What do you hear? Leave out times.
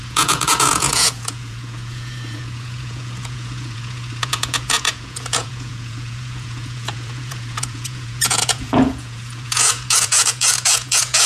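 Plastic fuel pump housing and filter foot being worked by hand against their locking tabs.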